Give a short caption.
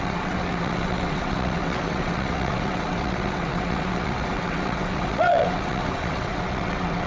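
Crane truck engine running steadily with an even hum.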